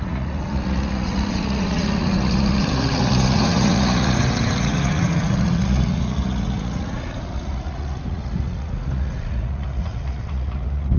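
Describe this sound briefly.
Small propeller plane flying low overhead.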